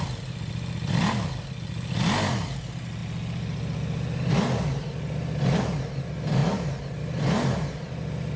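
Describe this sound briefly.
KTM RC8 1190's V-twin engine on a cold start: it catches right away and holds a steady idle.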